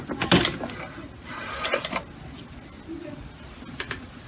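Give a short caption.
Domestic electric sewing machine stitching a long straight seam through two layers of cotton fabric: two or three short starts.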